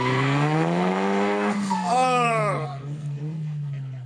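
Nissan S13 drift car sliding through a corner. The engine revs climb and then drop back. About two seconds in, a loud tyre squeal sweeps down in pitch for about a second, then the engine settles to a steady note.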